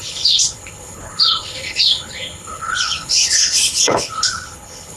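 Small birds chirping, a string of short high chirps and brief whistles every half second or so. About four seconds in comes a single sharp knock, the loudest sound.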